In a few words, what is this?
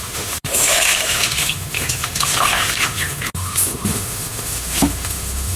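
water splashing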